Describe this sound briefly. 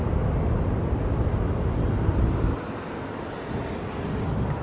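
Boeing 787-8 Dreamliner on final approach, its jet engines heard as a distant rumble mixed with wind noise.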